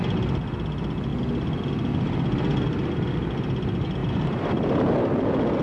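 A column of two-stroke motor scooters riding together, their engines making a steady mixed buzz that grows a little louder about five seconds in as they come closer.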